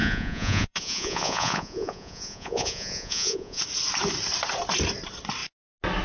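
A brief low bump at the start, then sheets of painted paper rustling and crackling in short scattered crinkles as a stack of children's drawings is handled.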